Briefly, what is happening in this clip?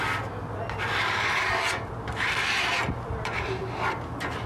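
A plastic gift card used as a squeegee, rubbed in repeated uneven strokes over a wet, soaped vinyl decal on a motorcycle fuel tank, pushing the water and bubbles out from under it so it sticks.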